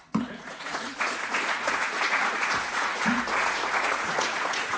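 Audience applause: clapping starts about a third of a second in and builds to steady, dense clapping about a second later.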